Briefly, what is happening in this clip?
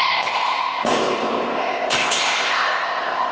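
Badminton play on a wooden gym floor.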